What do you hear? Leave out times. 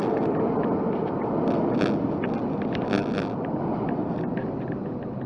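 Metro train rumbling in the station tunnel and fading steadily as it runs away.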